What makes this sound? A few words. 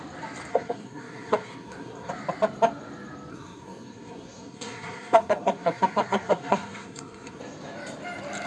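chicken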